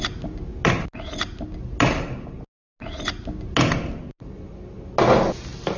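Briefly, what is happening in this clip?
Kitchen cooking sounds: a metal spoon clinking and scraping against a small glass bowl and a frying pan in many separate clinks, with a couple of short stretches of sizzling.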